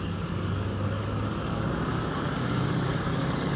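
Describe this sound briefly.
Scania truck's diesel engine running as the truck, pulling a livestock trailer, drives past.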